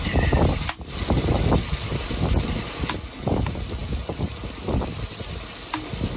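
Copper-tipped billet striking the edge of a stone preform held on a leather pad: an irregular series of knocks and sharp clicks as flakes are driven off, percussion flintknapping.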